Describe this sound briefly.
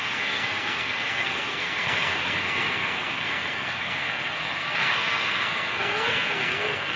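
A bus engine running as the coach creeps slowly forward across the terminal yard, over steady background noise and distant voices.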